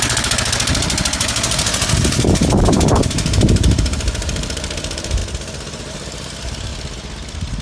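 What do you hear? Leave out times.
Lister-engined motorbike riding past.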